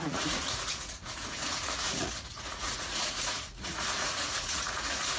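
Packaging crinkling and rustling as it is handled and rummaged through.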